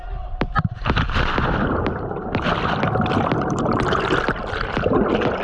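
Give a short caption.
Water splashing and gurgling as someone jumps into a cenote pool: a few sharp taps.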